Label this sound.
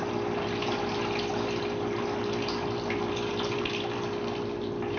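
pouring water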